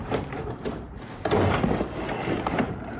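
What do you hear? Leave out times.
Hard plastic toy track pieces and packaging being handled: irregular clicks and knocks, with stretches of rustling.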